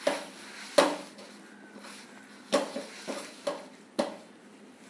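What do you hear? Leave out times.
Stiff wheat-flour dough being kneaded by hand in a stainless steel plate, with a handful of irregular sharp knocks as the hand and dough press and bump against the metal.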